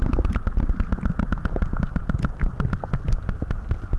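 Muffled underwater sound picked up by a camera held just below the lake surface: a low rumble with dense, irregular clicks and crackles from water sloshing and the camera being handled.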